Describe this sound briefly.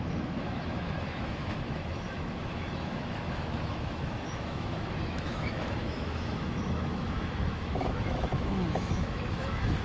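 Norfolk Southern intermodal train's double-stack container cars rolling by on a steel bridge: a steady rumble of wheels on rail.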